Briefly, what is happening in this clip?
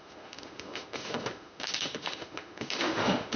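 Origami paper being folded and creased by hand against a wooden tabletop: crinkles and sharp taps.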